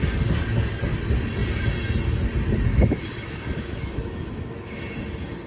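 Loaded ballast hopper cars of a freight train rolling past on the rails: a steady low rumble with wheel clatter. A single loud clank about two and a half seconds in, after which the rumble eases a little.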